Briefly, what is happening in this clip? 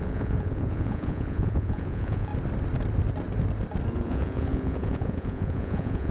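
Speedboat under way: its engine running under heavy wind noise buffeting the microphone.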